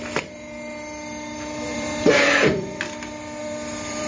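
Electric hydraulic hose crimping machine running with a steady hum as it crimps a steel fitting onto a hydraulic hose, its level slowly rising under load. A click under half a second in, a short loud hiss about two and a half seconds in, and another click shortly after.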